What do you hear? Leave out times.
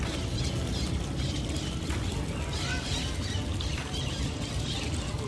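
Outdoor park ambience: a steady low rumble, with faint scattered bird chirps.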